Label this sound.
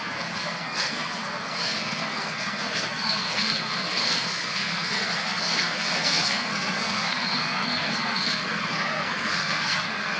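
outdoor ambience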